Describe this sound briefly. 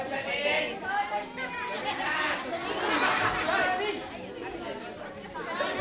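Crowd chatter in a large, echoing room: many people talking and calling out at once.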